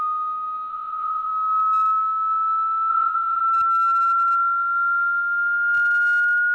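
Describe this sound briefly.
Sine-wave test tone sweeping slowly upward in pitch, rising about an octave: a frequency sweep used as the test signal for an FFT audio visualizer.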